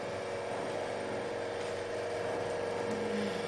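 Electrical heat-treatment apparatus humming steadily, a machine drone of several even tones.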